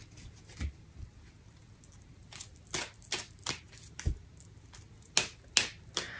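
Oracle card deck being shuffled and handled: faint, irregular flicks and taps of the cards.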